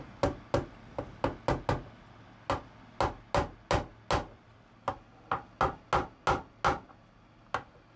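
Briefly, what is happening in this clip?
Brass-faced fret hammer tapping a new fret into its glued slot on a 1978 Gibson Les Paul Custom's fretboard, seating the fret's ends.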